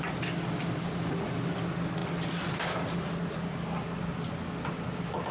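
Steady hum of an air conditioner, with a few knocks: a sharp one about halfway and a short cluster of them near the end.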